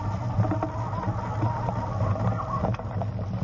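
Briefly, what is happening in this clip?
Dog-drawn cart rolling along a leaf-covered dirt trail: a steady rumble from the wheels and frame, with many small clicks and knocks as it rattles over the ground.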